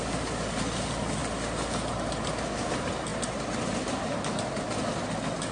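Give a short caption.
Engine of a 1988-built 10¼-inch gauge miniature railway locomotive hauling a passenger train.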